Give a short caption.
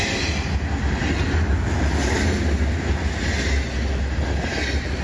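Double-stack intermodal freight train's loaded well cars rolling past close by at speed: a loud, steady rumble and clatter of steel wheels on the rails.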